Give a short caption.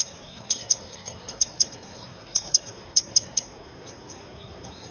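Golden-headed cisticola (cici padi merah) singing: quick series of sharp, high 'tik' notes in irregular bursts.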